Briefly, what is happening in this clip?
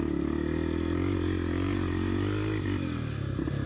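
Honda XR250 Tornado's single-cylinder four-stroke engine running on a dirt-trail ride, its revs rising and falling steadily with the throttle.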